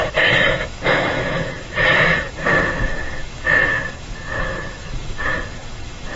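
A woman's faint, heavy breathing in short, distressed breaths and sighs, about one a second.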